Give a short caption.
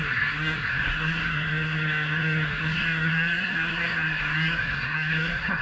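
Snowmobile engine running at speed under the rider, its pitch wavering slightly, with the rush of the track and wind.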